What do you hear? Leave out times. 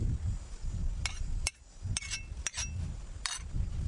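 Cleaver chopping on a wooden chopping board, cutting chillies and garlic.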